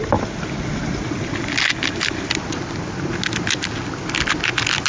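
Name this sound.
pomegranate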